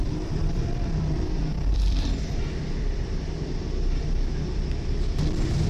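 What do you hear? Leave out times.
New Flyer D40LF diesel transit bus heard from inside the cabin while driving.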